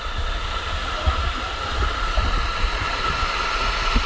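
Small waterfall pouring steadily into a pool, heard as an even rushing hiss, with a low rumble on the microphone.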